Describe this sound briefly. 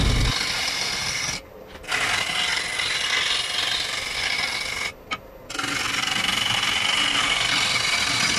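A 13 mm (half-inch) 45-degree bowl gouge taking finishing cuts on a spalted birch bowl blank spinning on a lathe.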